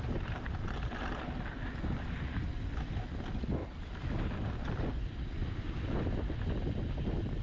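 Wind rushing over the microphone of a mountain bike going fast downhill, over a steady rumble of tyres on the trail, with the bike clattering over rough ground several times.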